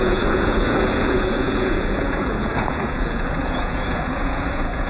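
Radio-controlled scale crawler driving slowly over gravel: a steady noise of its small electric motor and tyres on stones, with one sharp click about two and a half seconds in.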